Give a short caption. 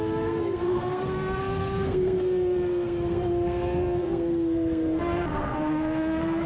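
Kawasaki superbike's inline-four engine under way at speed.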